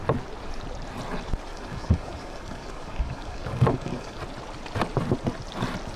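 Kitchen knife slicing a zucchini on a wooden cutting board: about half a dozen separate, irregular knocks as the blade meets the board, the loudest about three and a half seconds in. A steady rushing noise runs underneath.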